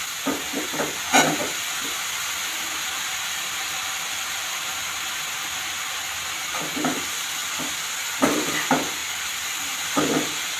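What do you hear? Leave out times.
Grated carrot frying in ghee in a non-stick pan.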